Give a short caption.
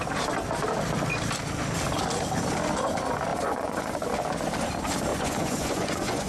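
Narrow-gauge steam locomotive of a Javanese sugar mill moving slowly past close by: steam hissing.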